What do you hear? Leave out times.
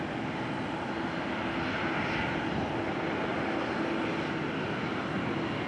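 Boeing 777 jet engines idling on the taxiway.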